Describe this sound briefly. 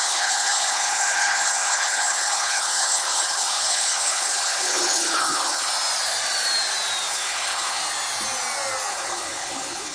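Handheld router running at full speed as it is pushed along the jig, cutting a flute into a turned wooden pedestal, with a steady high whine over the noise of the cut.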